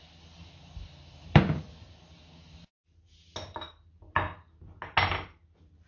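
Glass containers handled on a kitchen counter: one loud knock about one and a half seconds in as the olive-oil bottle is set down, then a few shorter clinks and knocks as a small glass seasoning jar is picked up and opened.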